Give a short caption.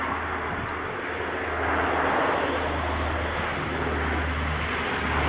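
Four turboprop engines of a C-130 Hercules running on approach, their drone growing steadily louder as the aircraft comes in low over the runway.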